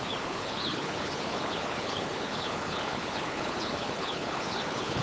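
Birds chirping: many short, high chirps, a couple each second, over a steady faint outdoor background hiss.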